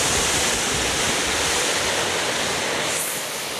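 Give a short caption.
Small waterfall pouring over a stone weir into a shallow pool.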